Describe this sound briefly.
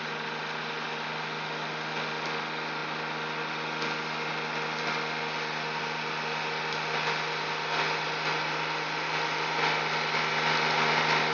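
McConnell Robocut remote-controlled tracked slope mower running steadily while mowing.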